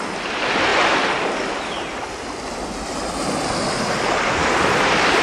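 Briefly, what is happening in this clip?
Small sea waves washing onto a pebbly shore.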